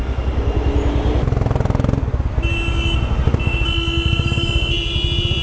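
Motorcycle engine running and revving up as the bike pulls away from a stop in traffic, with a steady high tone joining in about two and a half seconds in.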